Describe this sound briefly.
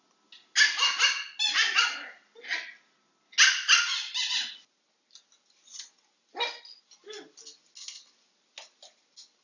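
Cavalier King Charles spaniel puppy barking in short, high yaps, over and over.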